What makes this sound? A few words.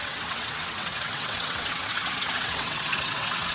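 bathtub faucet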